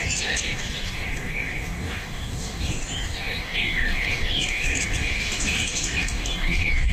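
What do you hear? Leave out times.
Outdoor nature ambience: a dense chorus of many small birds chirping and twittering without pause, with insects trilling in short bursts at a higher pitch and a low rumble underneath.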